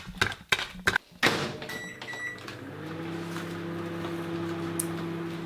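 Microwave oven being started: a few sharp clicks and knocks, two short keypad beeps, then the steady hum of the microwave running, which strengthens about two and a half seconds in.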